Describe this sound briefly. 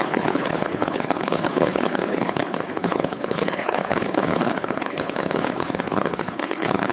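Aerial fireworks bursting overhead.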